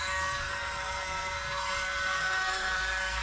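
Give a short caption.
Tiny handheld corded electric blower, a 'world's smallest leaf blower', running steadily. It gives a high motor whine with a rush of air as it blows wet acrylic paint across the canvas.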